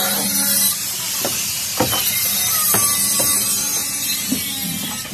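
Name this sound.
workshop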